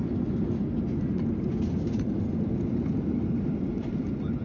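Steady low rumble inside the cabin of a Ryanair Boeing 737-800 during its landing roll on a wet runway, with engine noise and wheels on the runway.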